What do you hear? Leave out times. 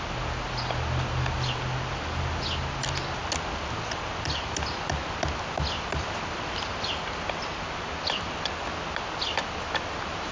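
Hatchet striking and shaving a piece of wood on a wooden chopping block.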